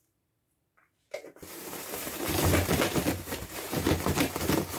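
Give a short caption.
Thin plastic bag rustling and crinkling as raw potato sticks are shaken and tossed inside it to coat them. It comes in several long bouts.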